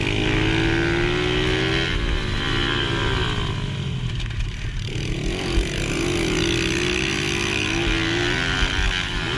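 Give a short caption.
Mini dirt bike engine under race load on a motocross track. It revs up and drops back over and over as the rider works the throttle and gears through the turns.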